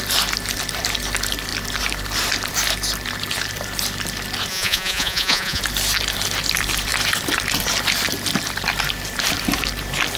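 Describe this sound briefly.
Litter of Irish Setter puppies eating soaked puppy food from a stainless steel feeding dish: many small wet smacking and chewing noises with clicks of teeth and paws against the metal.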